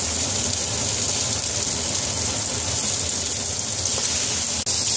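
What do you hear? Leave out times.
Chicken thighs frying skin-side down on a hot griddle: a steady sizzle.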